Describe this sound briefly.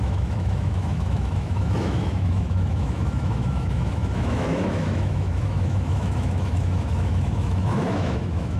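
Drag cars' engines, a black Camaro and a blue Nova, idling on the starting line with several short throttle blips.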